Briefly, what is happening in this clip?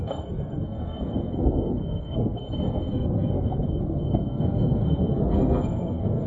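Hardtail bike with skinny tyres rolling fast down a dry dirt trail: a steady rush of tyre and wind noise with the frame and parts rattling and clinking over every bump.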